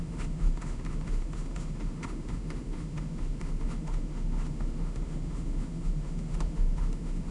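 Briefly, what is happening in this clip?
Flat paintbrush scrubbing and dabbing paint onto a tiny textured canvas: a long run of faint, quick, scratchy strokes over a low steady hum.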